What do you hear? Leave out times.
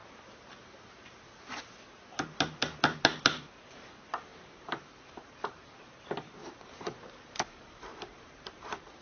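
Hammer tapping a ball-handled steel lever into place on an old lathe's headstock.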